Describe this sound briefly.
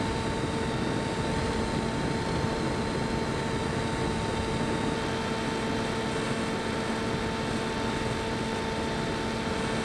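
Electric motor and pusher propeller of an Easystar 2 RC foam plane heard from its onboard camera: a few faint knocks.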